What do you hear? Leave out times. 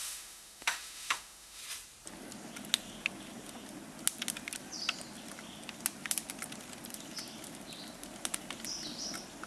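Outdoor ambience with a few brief bird chirps and scattered clicks and taps.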